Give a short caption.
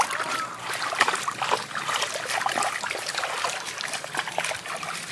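Shallow muddy water splashing and trickling in many small irregular splashes as people wade and work through it.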